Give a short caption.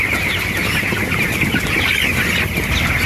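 A large flock of about 25-day-old broiler chickens calling continuously in a shed, many short high peeps overlapping into a steady chatter. A low steady hum runs underneath.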